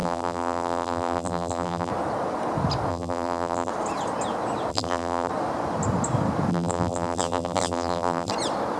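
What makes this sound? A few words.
bird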